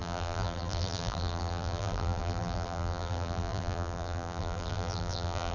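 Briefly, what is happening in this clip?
A pitching wedge striking a golf ball off the tee.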